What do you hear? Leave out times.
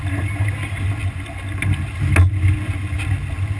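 Wind buffeting the microphone and water rushing along the hull of a sailboat under sail, a steady rushing noise.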